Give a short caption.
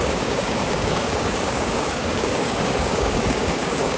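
A fast-running creek: a steady, even rush of water.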